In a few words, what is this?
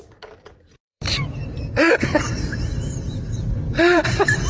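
cat toy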